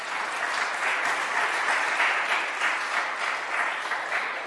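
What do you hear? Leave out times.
Audience applauding.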